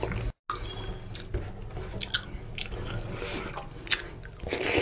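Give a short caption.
Eating by hand: fingers squelching basmati rice through oily chicken curry, meat pulled from chicken leg bones, and wet chewing and lip smacking, made of many small clicks and wet crackles. A few brief total silences break it up.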